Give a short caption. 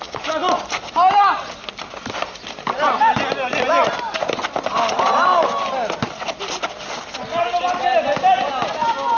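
Basketball players calling and shouting to each other during a game on an outdoor concrete court.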